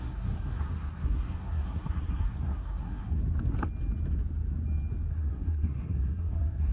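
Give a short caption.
Steady low rumble of a car's engine and tyres heard from inside the cabin while driving slowly on a rough, narrow road.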